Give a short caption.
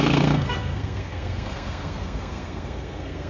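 Street traffic heard from a parked car: a steady low rumble of idling and passing vehicles.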